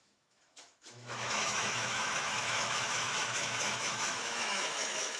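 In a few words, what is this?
blender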